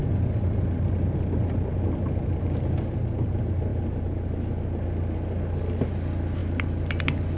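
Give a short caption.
Car engine and road noise heard from inside the cabin while driving.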